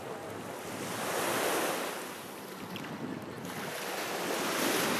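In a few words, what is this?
wind and surf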